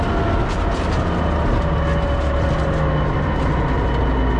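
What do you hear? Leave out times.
Cabin noise of a 310-cubic-inch, naturally aspirated, stick-shift Fox-body Mustang V8 coming off the throttle after a run.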